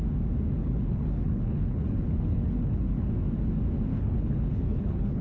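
Cabin noise of a Boeing 737-800 on final approach with flaps down, heard from a window seat: a steady low rumble of airflow and its CFM56-7B engines.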